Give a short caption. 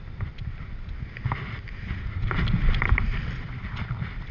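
Skis sliding and scraping over snow, with wind rushing on the helmet-mounted camera's microphone and many sharp clacks and knocks from the skis.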